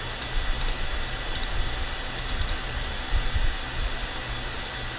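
Several sharp computer mouse clicks, scattered irregularly, as text is selected, copied and pasted through a right-click menu, over a low steady hum.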